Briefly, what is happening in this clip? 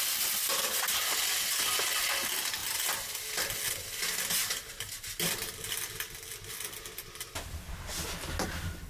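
Scattered knocks and clicks of things being handled.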